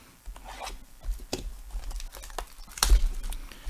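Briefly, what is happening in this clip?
Plastic shrink wrap being torn and crinkled off a cardboard trading-card hobby box.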